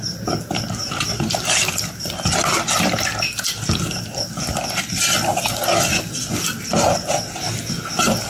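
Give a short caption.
A spoon stirring a thick batter of rice flour, wheat flour and hot sugar water in a steel bowl: faint, irregular scraping with scattered light knocks of the spoon against the bowl.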